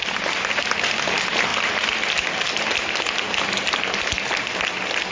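Applause: many hands clapping steadily, as a trophy is presented.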